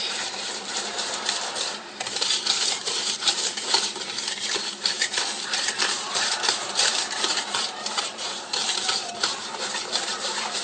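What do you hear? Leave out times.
Metal wire whisk beating liquid pecan pie filling in a ceramic bowl: quick, continuous clinking and scraping of the wires against the bowl.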